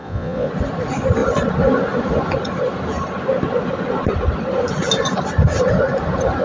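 Steady room background noise with scattered small clicks, one sharp click about four seconds in and a low thump about a second and a half later.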